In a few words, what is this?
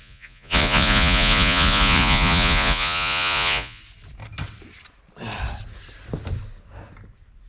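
impact wrench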